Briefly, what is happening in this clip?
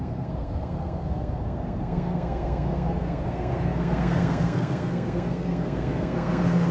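Toronto Rocket subway train arriving at the station, its rumble building from the tunnel and growing louder as it runs in along the platform.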